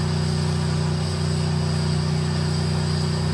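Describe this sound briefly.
Tank engine idling steadily: a loud, even, low drone with a thin high whine above it, holding the same pitch throughout.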